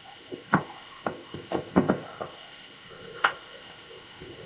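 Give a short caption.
Spreader clicking and tapping while body filler is scooped up and pressed onto a car's wheel arch: about a dozen short, irregular taps.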